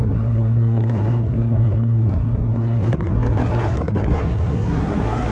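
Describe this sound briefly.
Light aircraft's propeller engine running at a steady low drone, mixed with loud wind rushing and buffeting the microphone, as from an open jump door.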